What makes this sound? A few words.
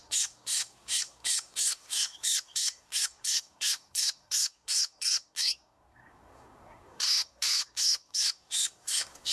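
bird call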